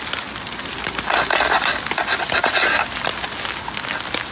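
Knife and spoon clicking and scraping against a metal mess tin while cutting steak. A run of faint, short clicks and scrapes about a second in, dying away after about three and a half seconds.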